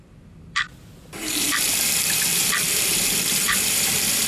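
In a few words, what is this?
water tap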